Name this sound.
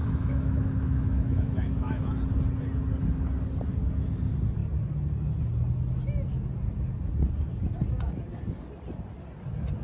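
car engine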